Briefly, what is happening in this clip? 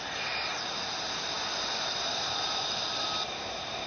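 F-35B's Pratt & Whitney F135 jet engine running at low power on the ground: a steady whine of several high held tones over a rushing hiss.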